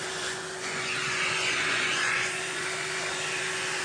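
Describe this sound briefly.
Simplicity 7350 upright vacuum's 12-amp two-stage motor running in tool mode, with suction drawn through the hose. A steady motor hum sits under a rush of air that changes in strength and tone several times.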